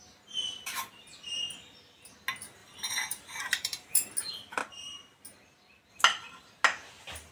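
Steel spoon clinking and scraping on a ceramic plate as sauce is spread over bread rounds, in a string of irregular light clicks. Two sharper, louder knocks of dishes near the end.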